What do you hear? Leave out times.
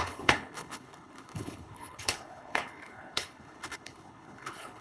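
Sharp plastic clicks and taps from a phone charger and its USB cable being handled and fitted.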